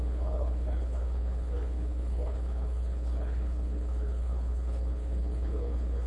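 Steady low electrical mains hum on the audio line.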